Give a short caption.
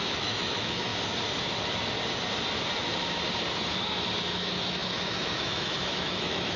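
Jet aircraft engine running steadily nearby: a loud, even rushing noise with a high, steady whine held over it.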